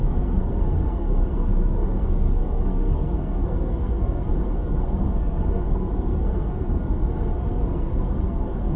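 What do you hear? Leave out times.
Steady low rumble of a car's engine and tyres on a paved road, heard from inside the cabin while driving, with a few faint clicks.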